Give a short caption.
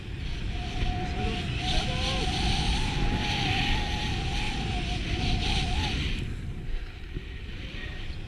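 Wind rumbling on the microphone of a first-person camera as a snowboard rides fast through powder, the board hissing over the snow in long stretches. A thin wavering whistle-like tone comes and goes over the rush.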